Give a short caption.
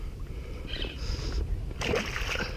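Water splashing and sloshing in a few short bursts as a hooked fish struggles near the surface beside the boat, over a steady low rumble.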